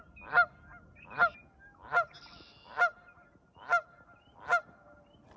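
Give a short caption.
Canada geese honking.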